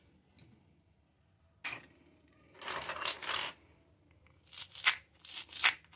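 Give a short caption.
Small plastic toy kitchen pieces being handled and set down: short bursts of rubbing and scraping with sharp plastic clicks in between.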